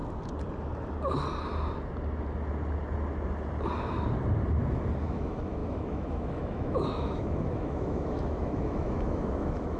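Steady wind and sea noise on a rocky shoreline. Three short, sharper sounds stand out, about every three seconds, each sliding quickly down in pitch.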